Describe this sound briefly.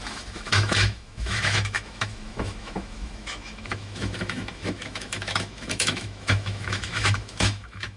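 Irregular sharp plastic clicks and clatter: keycaps of an Amiga A600 keyboard being pulled off and dropped into a plastic tub.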